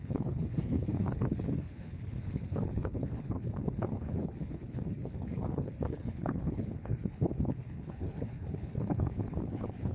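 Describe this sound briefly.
Wind buffeting the microphone in irregular gusts, a continuous low rumbling noise.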